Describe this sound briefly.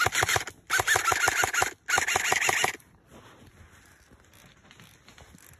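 Airsoft gun firing in bursts of rapid automatic fire.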